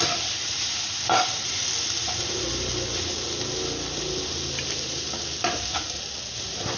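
Wooden spatula stirring chopped cabbage, carrot and onion filling in a nonstick pan, over a steady soft sizzle, with a few sharp taps of the spatula against the pan. The filling has been roasted dry, with no moisture left in it.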